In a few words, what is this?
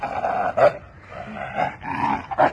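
dog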